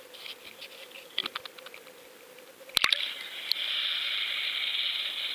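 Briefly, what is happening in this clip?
GoFish underwater camera's own microphone.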